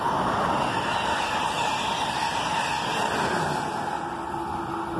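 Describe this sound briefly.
Amtrak Keystone passenger train running through the station at speed behind a trailing ACS-64 electric locomotive.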